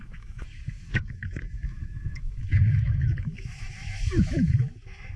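Underwater sound of a scuba diver breathing through a regulator: rumbling, gurgling exhaled bubbles that swell twice, with a hiss between them and small clicks and scrapes of gloved hands in gravel.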